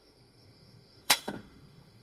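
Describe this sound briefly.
One shot from an FX Impact M3 .177 PCP air rifle firing a 16-grain H&N slug.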